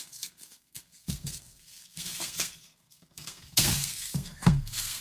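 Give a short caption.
Plastic shrink-wrap being torn and crinkled off a cardboard box, in irregular rustling bursts with a few thumps.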